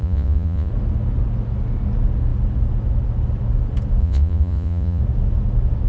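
Steady low rumble of a stationary car's idling engine, heard from inside the cabin, with two faint clicks about four seconds in.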